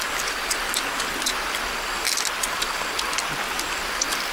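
Steady outdoor background hiss with scattered faint clicks.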